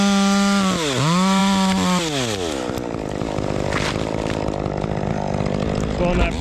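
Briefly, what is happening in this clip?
Two-stroke gas chainsaw cutting a large pine branch.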